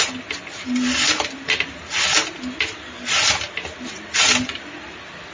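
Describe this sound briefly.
A kitchen knife slicing a brinjal (eggplant) into thin rounds on a cutting board.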